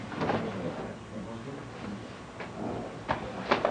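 Indistinct chatter of several people in a practice room, with a few sharp smacks. The loudest are a quick pair just before the end, typical of partners practising hand-to-arm blocking drills.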